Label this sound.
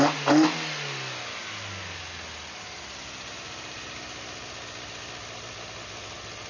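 car engine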